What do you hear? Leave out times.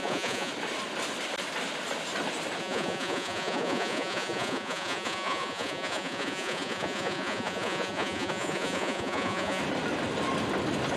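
Empty covered grain hopper cars of a freight train rolling past, their wheels clattering steadily over the track, with a few brief faint wheel squeals.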